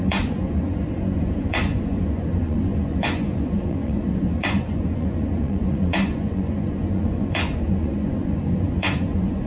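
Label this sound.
metronome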